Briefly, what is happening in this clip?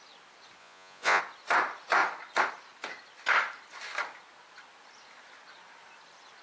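Sharp wooden knocks on old roof planks being worked loose.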